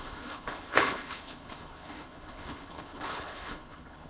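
Cardboard shipping box being forced open by hand: a sharp rip about a second in, then cardboard rustling and scraping as a tightly packed boxed figure set is worked out of it.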